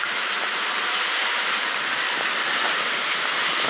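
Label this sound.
boat ride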